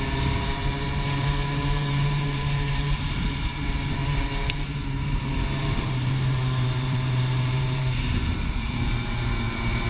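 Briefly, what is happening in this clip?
Racing kart engine running hard at high revs, close to the microphone.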